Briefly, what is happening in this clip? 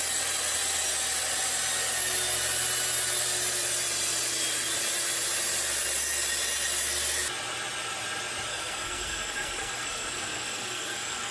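Festool track saw ripping a long strip of 5/8-inch cabinet plywood along its guide rail, the motor running steadily under load through one long cut.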